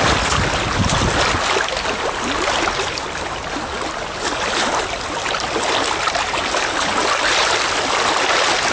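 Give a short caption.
Seashore ambience.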